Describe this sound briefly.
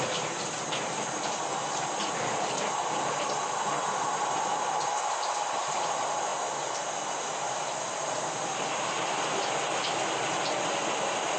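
Shower running steadily, water spraying and splashing onto soaked denim jeans and the bathtub, with a few small knocks.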